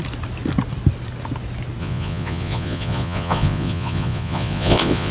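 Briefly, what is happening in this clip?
Pembroke Welsh Corgi mother licking her newborn puppy: faint, irregular wet licking and smacking sounds.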